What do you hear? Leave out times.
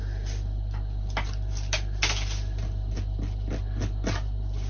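Bonsai cutters snipping suckers off the trunk of an English oak bonsai: about a dozen short, sharp snips scattered irregularly, some in quick pairs, over a steady low hum.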